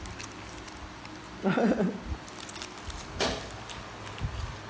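Crinkling and rustling of a foil snack wrapper as it is handled and grabbed at, with a sharp crackle about three and a half seconds in. The loudest sound is a brief, low voice-like sound a little under two seconds in.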